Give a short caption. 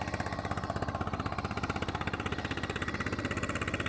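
Single-cylinder diesel engines of cage-wheeled rice-paddy tractors running steadily under load.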